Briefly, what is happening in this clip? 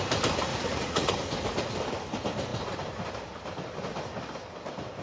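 A 2700 series diesel limited express train passing at speed, its wheels clacking rapidly over the rail joints.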